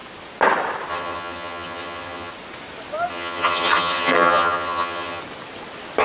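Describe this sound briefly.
A few sharp clicks and knocks.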